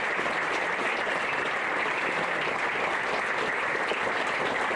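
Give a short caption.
Audience applauding: a sustained round of dense clapping that holds steady throughout.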